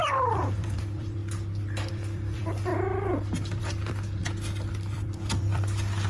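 Four-week-old puppies whimpering as they play: a short yelp falling in pitch about half a second in, and a longer whine around the middle, over light scratching and patter of paws on the bed's pad.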